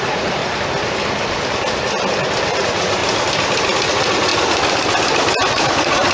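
Ride-on miniature live steam locomotive approaching, its rapid exhaust chuffs over a steady hiss, growing louder from about halfway in.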